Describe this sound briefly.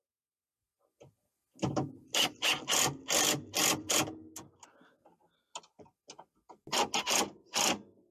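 Bolts on a metal A-arm guard being tightened with hand tools.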